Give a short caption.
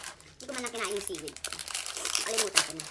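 Plastic snack packaging crinkling and crackling as a tray of seaweed snack is unwrapped and opened.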